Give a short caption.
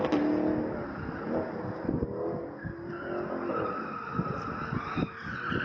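Cars running an autocross course: engines revving up and down and tyres squealing through the corners.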